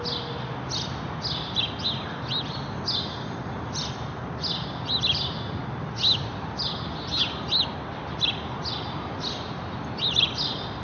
New York, NY, USA - The Seuffert Bandshell
The sound of birds recorded in front of the Seuffert Bandshell - a curved surface designed to reflect sound outwards in one direction.